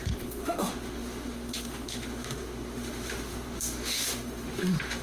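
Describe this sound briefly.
Close-miked eating of Flamin Hot Cheetos nachos by hand: chewing with scattered wet mouth clicks and smacks, over a steady low hum.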